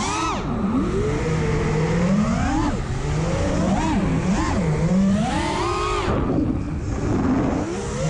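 FPV quadcopter's brushless motors (Garila 2506, 2600 kV) and propellers whining, the pitch sweeping up and down continually with the throttle, over a rush of wind noise on the microphone.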